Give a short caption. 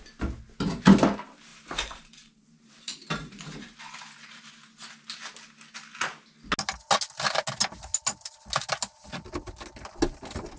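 Plaster and wooden lath being pried off a wall by hand: crumbling plaster and strips of lath clattering as they break away and are dropped into plastic bins.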